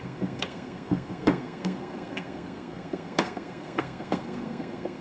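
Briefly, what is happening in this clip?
Plastic retaining latches of a Lenovo Legion 5 laptop's bottom cover unsnapping one after another as the cover is pried off by hand: a run of irregular small clicks.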